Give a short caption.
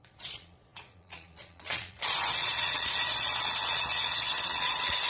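A few light knocks.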